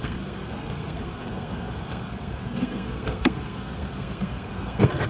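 Scattered light clicks and knocks as a plastic cold-air intake tube and airbox are handled and pushed together, with a short cluster of louder knocks about five seconds in.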